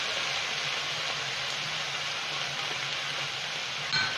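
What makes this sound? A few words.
frying chicken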